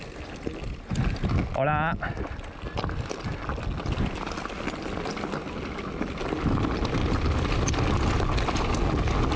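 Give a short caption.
Wind rushing over the microphone and the rumble of a mountain bike's tyres rolling over a loose, stony trail while riding downhill.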